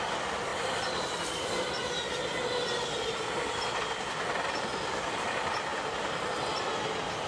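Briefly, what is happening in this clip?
A GO Transit commuter train of bilevel coaches rolling past.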